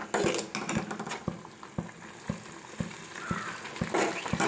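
A ladle stirring thick semolina upma in a metal kadai: a run of short knocks and scrapes of the ladle against the pan, roughly two a second, with the loudest knock about four seconds in.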